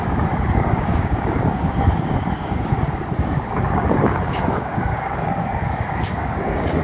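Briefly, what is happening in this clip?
Jet engines of a Boeing 737-800 climbing away after a go-around, fading, their whine slowly falling in pitch over steady road traffic.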